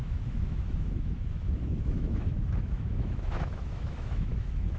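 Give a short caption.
Wind rumbling on the microphone of a skier moving downhill.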